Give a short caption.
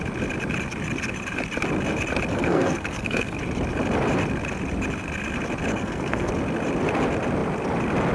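Wind buffeting the microphone of a small camera hanging from a kite.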